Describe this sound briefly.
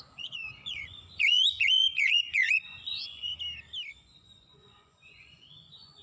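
Oriental magpie-robin (kacer) singing.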